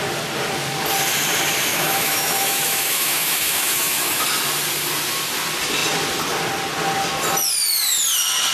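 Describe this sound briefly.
Automatic double-head aluminium profile cutting saw working through its cutting cycle.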